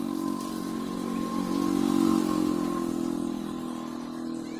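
A motor engine running steadily with an even hum, growing louder to about two seconds in and then fading.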